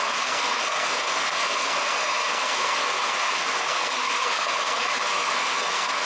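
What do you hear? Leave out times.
Steady rushing of a mountain stream, an even wash of water noise with no breaks.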